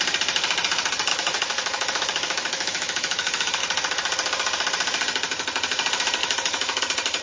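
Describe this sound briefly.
Pneumatic impact wrench turning the screw of a ball joint press, forcing a U-joint bearing cap into a driveshaft yoke. It gives a few short bursts.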